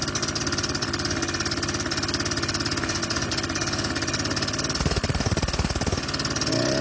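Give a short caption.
Paramotor engine and caged pusher propeller idling steadily on a home-built kart during a motor test.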